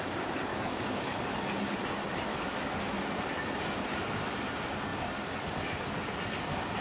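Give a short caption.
A passenger train passing close by.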